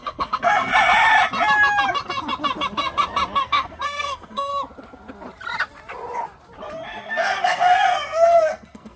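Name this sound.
chicken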